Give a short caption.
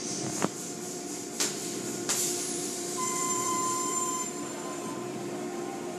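Automatic tunnel car wash running.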